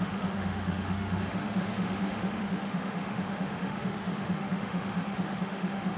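A State Railway of Thailand diesel train's engine running steadily at a standstill: a loud, constant low hum over a wash of mechanical noise.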